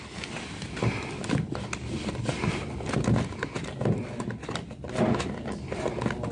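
Irregular clicks, small knocks and rustling from handling a coaxial cable and screwing its F-connector onto the port of a wall-mounted cable box.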